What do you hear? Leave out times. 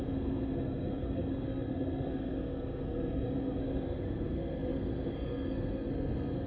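Steady drone of an airliner cabin in flight: engine and airflow noise with a constant low hum, unchanging throughout.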